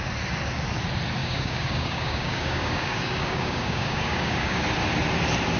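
A steady, low engine drone that grows slowly louder.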